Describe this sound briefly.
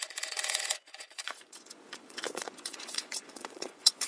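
Light clicks, taps and rattles of small antenna parts being handled and fitted together as the antenna's matching section is reassembled after a capacitor repair. The sounds come in irregular bursts with short pauses.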